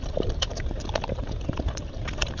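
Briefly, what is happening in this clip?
Close-miked chewing of a steamed momo dumpling, heard as an irregular run of short, sharp wet mouth clicks.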